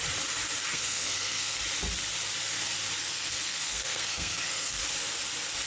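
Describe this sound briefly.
Chicken and vegetables sizzling as they fry in a stainless steel pan, stirred with a spatula that knocks and scrapes now and then.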